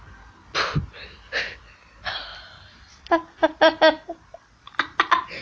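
A child's breathy, wheezy vocal noises, three short puffs, then a quick run of short pitched vocal sounds and a few sharp clicky ones, nonsense noises rather than words.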